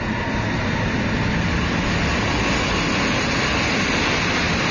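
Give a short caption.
Freight train hauled by electric locomotive ET26-001 passing through a station.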